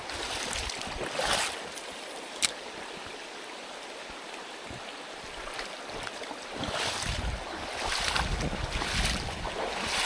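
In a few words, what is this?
wading footsteps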